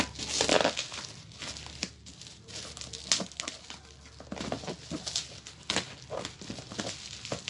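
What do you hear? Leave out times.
Plastic packaging being crinkled and torn by hand as a tightly sealed parcel is worked open: dense, irregular crackling and rustling.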